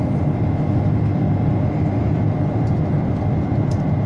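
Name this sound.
train interior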